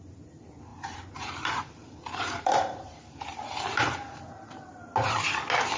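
Metal spoon stirring juice in a stainless steel bowl, mixing in jaggery: scraping and clinking against the bowl's sides in uneven strokes starting about half a second in, with a sharp clink about halfway and a busier run of scraping near the end.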